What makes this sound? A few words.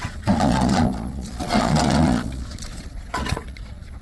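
building blocks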